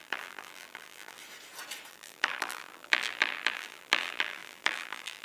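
White chalk writing on a chalkboard: a run of short scratchy strokes and taps, sparse at first and busier from about halfway through.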